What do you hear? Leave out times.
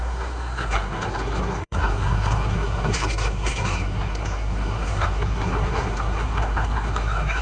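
Heavy diesel engine of earthmoving machinery running steadily.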